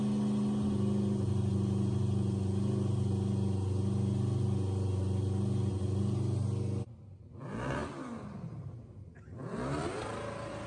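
A golf cart's 600cc engine running at a steady high speed. About seven seconds in the sound drops off abruptly, and the engine then rises and falls in pitch twice.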